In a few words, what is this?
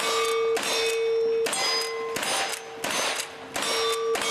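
rifle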